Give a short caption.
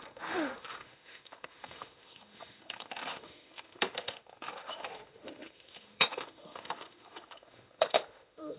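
Dishes being washed by hand in a basin: water splashing and pouring, with sharp clinks of bowls knocking together.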